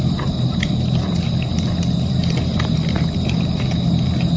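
A man chewing food, with scattered soft mouth clicks, over a steady high-pitched tone and a low hum.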